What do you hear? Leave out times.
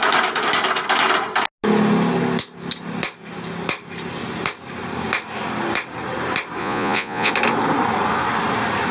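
Mechanical power hammer striking hot steel in rapid, evenly spaced blows. After a cut, a hand hammer strikes the blade on an anvil in slower, single ringing blows.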